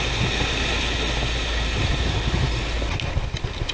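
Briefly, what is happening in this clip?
Wind rumbling on the microphone and sea water washing over rocks, with a spinning reel being wound in during two stretches and a few sharp knocks.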